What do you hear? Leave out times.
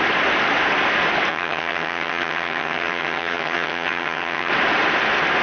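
Shallow river water spilling over a low concrete weir and running over rocks: a steady, even rushing without a break.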